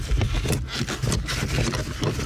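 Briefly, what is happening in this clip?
Scraping, clicking and knocking as the clutch pedal of a VW Golf Mk4 is worked free of its pedal bracket by a gloved hand. The glove brushes close to the microphone, adding a rustle.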